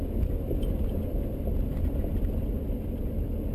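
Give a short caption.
A 1983 Chevy C30 pickup's 6.2-litre diesel V8, heard from inside the cab.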